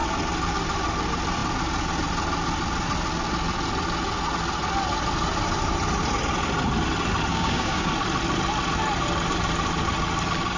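Diesel tractor engine idling steadily nearby, an even drone.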